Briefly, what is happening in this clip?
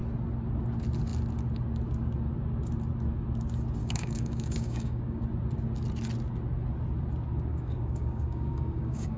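Steady low rumble and hum of a Meitetsu 1000-series electric train running, heard from inside the passenger car.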